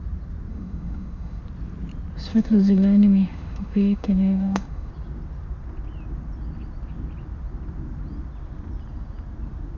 tree crown poems, Piramida - sun eclipse, spring equinox, spoken words
Maribor, Slovenia, 20 March 2015